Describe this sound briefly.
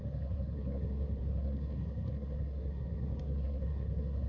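Steady low drone of a fishing boat's engine running, with a constant hum and no change in pitch.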